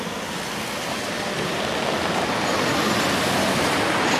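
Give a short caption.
Steady city street traffic noise.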